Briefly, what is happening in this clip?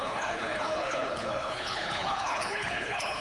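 Gym noise of a basketball game: voices calling and shouting over a ball being dribbled on the hardwood court.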